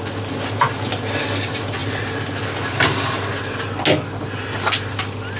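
A handful of light metallic clicks and clinks, the loudest about three and a half seconds in, as a threading die in its holder is backed off a freshly cut thread on a lathe turned by hand. A low steady hum runs underneath.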